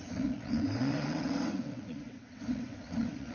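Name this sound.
truck engine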